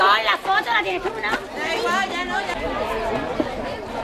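Crowd of adults and children chattering, many voices overlapping at once.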